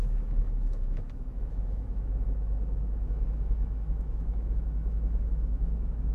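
Steady low rumble of a car driving along a road, engine and tyre noise heard from inside the cabin, easing slightly about one and a half seconds in.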